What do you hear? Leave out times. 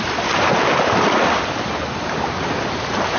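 Rushing noise like wind or surf.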